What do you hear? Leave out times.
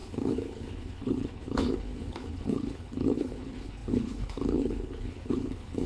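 Nursing mother cat purring steadily.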